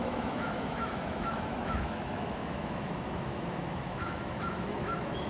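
A bird calling in two short series, four calls about half a second apart and then, after a pause, three more, over a steady background hiss.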